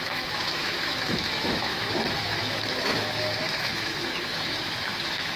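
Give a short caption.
Chicken leg pieces shallow-frying in ghee in a nonstick frying pan: a steady, even sizzle.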